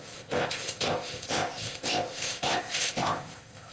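Scissors cutting through brown kraft pattern paper: about six crisp snips, roughly two a second, with a quieter pause near the end.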